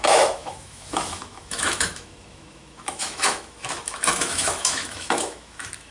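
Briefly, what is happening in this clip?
Earrings and small jewelry pieces clinking and clicking together as they are picked through by hand, in an irregular run of light clatters.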